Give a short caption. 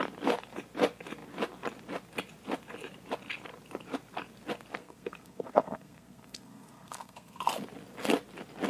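Close-miked eating of deep-fried Oreos: the crisp fried batter crunches on each bite, with a steady run of chewing clicks between.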